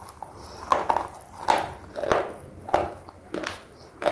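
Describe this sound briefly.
Close-miked crunching of thick red slate pencil being chewed.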